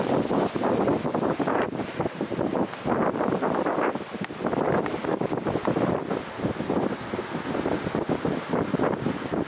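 Wind buffeting the microphone in uneven gusts, over the wash of surf breaking on a rocky shore.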